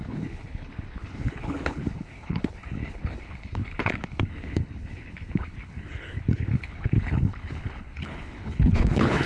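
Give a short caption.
Inflatable kayak being paddled: irregular knocks and rubbing of the paddle against the hull, with water movement.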